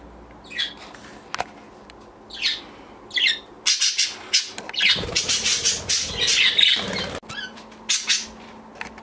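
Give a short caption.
Budgerigars fluttering their wings in short flights and chirping, in many short irregular bursts.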